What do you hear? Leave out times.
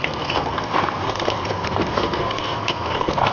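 Close-miked chewing and wet mouth sounds of a person eating saucy rice noodles and braised pork, a steady run of small smacks and clicks with a few louder ones now and then.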